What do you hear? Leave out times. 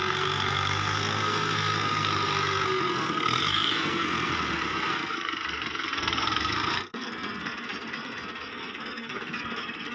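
Tractor diesel engine working under load as its front blade pushes soil, the engine note rising and falling.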